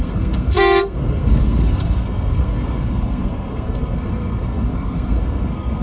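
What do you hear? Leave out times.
Steady road and engine rumble of a truck driving on the highway.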